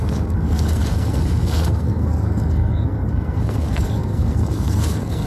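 Loose, crumbly groundbait tossed by hand onto a lake's surface, landing with a few faint splashes about two and four seconds in, over a low steady outdoor rumble.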